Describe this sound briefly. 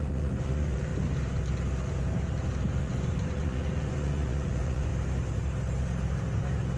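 Steady engine hum and road rumble heard from inside a moving road vehicle.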